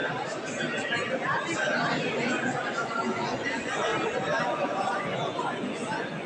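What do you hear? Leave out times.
Many people talking at once, a steady babble of overlapping voices with no single voice standing out.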